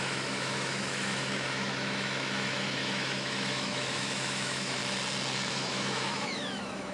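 Fendt pulling tractor's diesel engine running hard under full load during a pull, a steady loud drone with a high whine over it. Near the end the whine falls in pitch and the sound eases as the revs drop.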